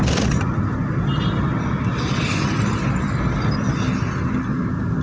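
Steady road and engine noise of a moving vehicle, heard from inside it, with a brief loud rush of noise in the first half-second.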